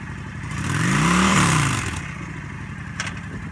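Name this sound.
motorcycle engine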